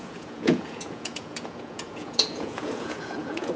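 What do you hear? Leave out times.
Hand socket ratchet clicking as 15 mm bolts holding the wheel-bearing hub to the steering knuckle are worked loose, with louder metallic clicks and clanks for the first two-thirds.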